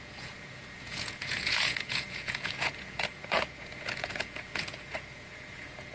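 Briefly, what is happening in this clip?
Fresh banana-stem sheath being pressed and wrapped by hand around a whole fish: irregular crackling and crinkling, with a few louder clusters of crackles now and then.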